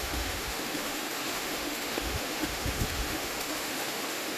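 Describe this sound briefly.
Heavy rain falling, with many close drop hits.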